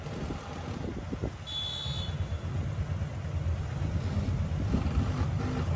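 Motorcycle engine running close by in street traffic: a low, steady rumble that grows louder after the first second or so. A brief high-pitched tone sounds about two seconds in.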